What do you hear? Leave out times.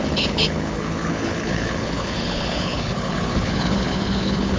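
A column of Vespa scooters riding past one after another, their small engines buzzing.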